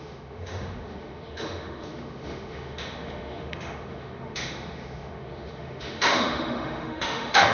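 Metal wire-panel stall gates knocking and rattling as horses are let out of their stalls, with irregular knocks and a louder scraping rattle about six seconds in.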